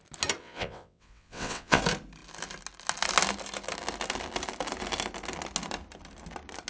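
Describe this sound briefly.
Crunchy baguette crust crackling and crunching as the curved serrated blade of a bread guillotine chops down through it, cut after cut with short pauses between strokes.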